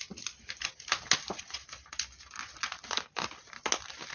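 Sheet of pattern-drafting paper crinkling as it is folded and pressed by hand: a run of irregular crackles.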